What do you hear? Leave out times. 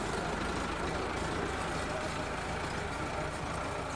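An engine running steadily with a low hum, with voices in the background.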